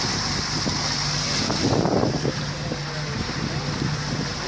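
Suzuki 175 outboard motor running steadily under way, a low hum, with the boat's wake rushing and wind buffeting the microphone.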